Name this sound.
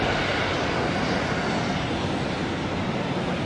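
jet airliner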